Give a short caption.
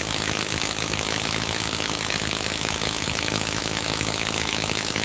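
High-voltage AC plasma device with rotating electrodes running: a steady, dense hiss with a low hum beneath it.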